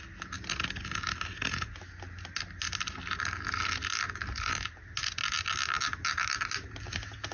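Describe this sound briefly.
Fingers and nails tapping and scratching on an ornate enamelled metal compact case.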